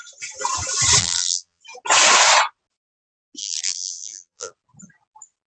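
Aluminium foil crinkling and rustling in three bursts as a sheet is pulled off the roll and torn; the loudest is a sharp rush about two seconds in.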